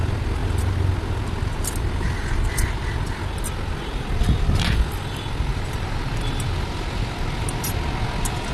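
Light metallic clicks and clinks of steel valve springs being handled and set into place on an engine cylinder head, one sharper click about midway, over a steady low rumble.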